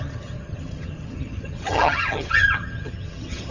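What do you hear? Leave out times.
Young puppy yipping.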